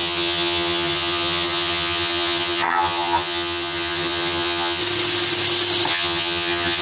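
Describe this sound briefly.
Sliced ampalaya (bitter gourd) and garlic sizzling in oil in a nonstick frying pan as a spatula stirs them.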